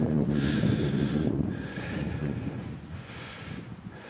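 Wind buffeting the microphone outdoors: a low, noisy rumble that fades gradually.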